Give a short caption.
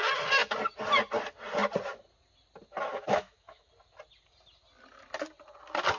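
Irregular knocks, taps and clattering, some in quick runs and one longer scraping stretch, with a faint steady high-pitched tone behind them.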